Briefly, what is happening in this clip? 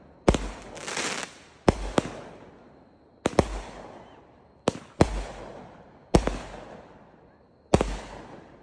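A multi-shot consumer firework cake firing shot after shot.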